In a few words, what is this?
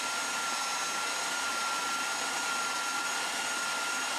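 starter motor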